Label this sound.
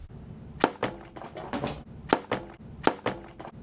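knock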